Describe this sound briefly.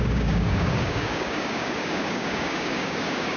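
Steady rushing noise of wind.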